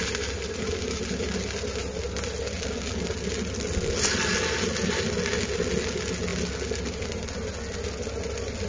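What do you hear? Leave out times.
Tikki patties shallow-frying in hot oil on a flat tawa, a steady sizzle that surges louder several times as more patties are laid into the oil.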